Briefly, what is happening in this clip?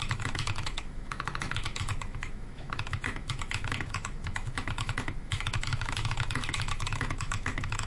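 Continuous fast typing on a Prophet 60% custom mechanical keyboard: lubed Tangerine linear switches in a polypropylene full plate, with PBT keycaps. A dense, even stream of keystrokes, broken by a few brief pauses.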